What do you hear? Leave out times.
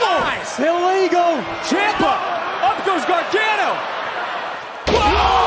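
Wrestlers slamming onto a wrestling ring mat several times, amid shouting voices.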